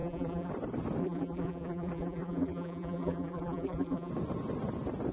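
Wind rushing over the microphone of a moving motorcycle, a steady drone with the engine and road noise underneath.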